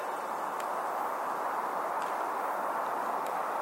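Steady outdoor background noise: an even, low rush with a few faint ticks.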